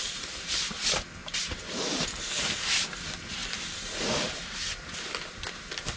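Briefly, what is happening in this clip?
Kitchen tongs clicking and scraping as bacon strips are laid into a small pan on a Jetboil canister gas stove, over a faint steady hiss.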